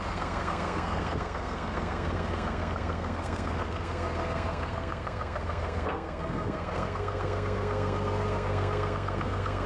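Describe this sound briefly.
2002 Komatsu D41P-6 crawler dozer's diesel engine idling.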